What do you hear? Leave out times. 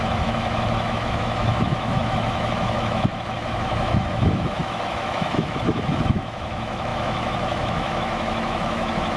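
Rollback tow truck's engine running with its hydraulic pump engaged, a steady whine over the engine as the flatbed is tilted and slid back, with occasional clunks from the bed and its rails.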